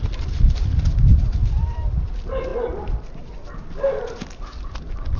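Two short animal calls near the middle, each about half a second long.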